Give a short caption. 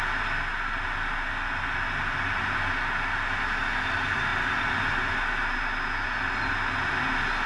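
Steady cockpit noise inside an F-16 in flight: engine and airflow noise through the canopy, with a constant low hum underneath.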